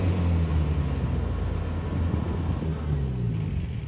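Kubota DC70 combine harvester's diesel engine running under load, its pitch rising and falling twice as the revs change, and growing quieter near the end.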